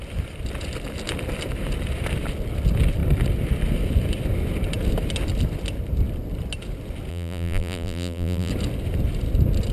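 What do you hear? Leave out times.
Mountain bike riding down a dry dirt singletrack: a steady low rumble of tyres on dirt and air rushing past the microphone, with scattered sharp rattles and clicks from the bike jolting over bumps.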